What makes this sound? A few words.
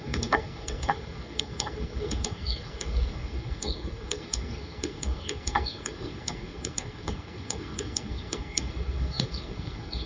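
pen input clicks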